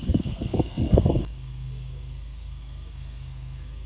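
Outdoor ambience: irregular low rustling and thumps over a steady high insect drone. Both cut off abruptly about one and a half seconds in, leaving a quieter low steady hum.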